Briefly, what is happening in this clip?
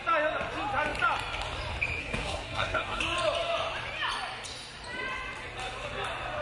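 A basketball bouncing repeatedly on a hardwood gym floor as players dribble, with voices calling out in an echoing gymnasium. A steady low hum runs underneath.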